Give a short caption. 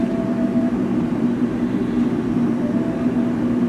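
Steady low mechanical hum with a few steady tones, and a faint higher tone that comes and goes a couple of times.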